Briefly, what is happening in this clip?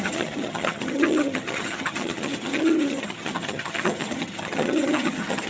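A flock of domestic pigeons cooing together in a small enclosed loft, many low coos overlapping without a break.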